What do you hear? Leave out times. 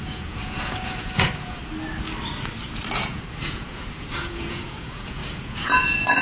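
Fish scales being scraped off a small river fish against the blade of a boti, a fixed curved cutting blade.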